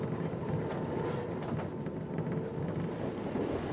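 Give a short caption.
Vintage Belgian vicinal electric tram running along the track.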